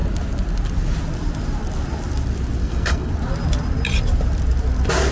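Stainless steel hotteok presses clacking as they are set down and pressed onto sorghum dough on a metal griddle: four short sharp knocks, the loudest about five seconds in, over a steady low rumble.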